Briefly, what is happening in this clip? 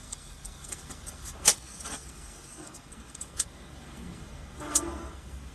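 Metal clicks, clinks and short scrapes from a hex key working the blade-clamp screws of an old Hitachi electric planer's cutter drum, with the drum and loose bolts knocking on a metal workbench. A few sharp single clicks stand out, over a low steady hum.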